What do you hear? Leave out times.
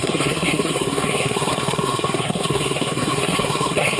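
Quarter midget race car's small engine running hard and steadily at a near-constant pitch, heard from on board the car while it laps a dirt oval.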